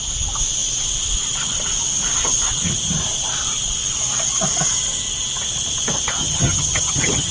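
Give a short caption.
Steady high-pitched drone of insects, a chorus of crickets or cicadas in several unbroken bands.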